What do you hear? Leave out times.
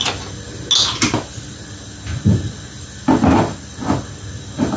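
Manual pepper grinder being turned over a pan.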